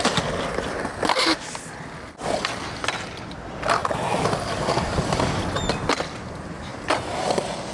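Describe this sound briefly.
Skateboard wheels rolling on concrete, broken by repeated sharp clacks of tail pops and landings, with a long scraping stretch of the board grinding or sliding along a ledge.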